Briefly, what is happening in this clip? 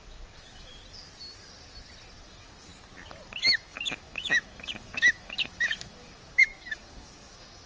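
Ospreys calling.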